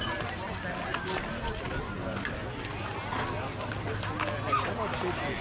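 Indistinct talk and chatter from spectators, over a low steady hum.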